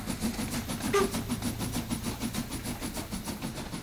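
Metre-gauge steam locomotive working hard, its exhaust beating in a quick, even rhythm over rail noise. A short voiced whoop about a second in.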